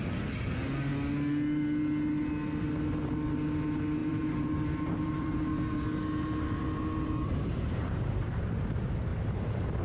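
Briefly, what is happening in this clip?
A vintage Rupp Nitro snowmobile's two-stroke engine racing, heard from on board.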